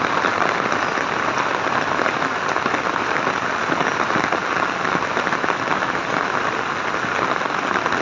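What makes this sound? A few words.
rain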